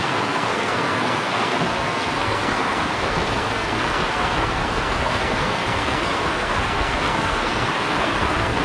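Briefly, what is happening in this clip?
Small high-mountain stream running, a steady noise of rushing water.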